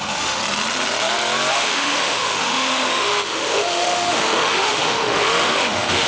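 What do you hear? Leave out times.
Lifted mud-bog truck's engine revving hard as the truck spins its big tyres through the mud. The pitch climbs and falls several times.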